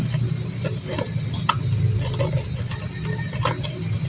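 Ribbon and a cardboard box being handled while a ribbon is tied: irregular light ticks and rustles over a steady low hum.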